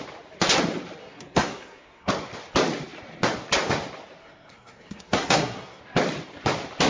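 AR-15 rifle fired in a fast string of semi-automatic shots, roughly two a second, each sharp crack followed by a short echo, with a brief pause about four and a half seconds in.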